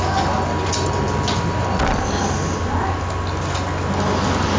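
Steady low electrical hum with background hiss, and a single sharp click about two seconds in.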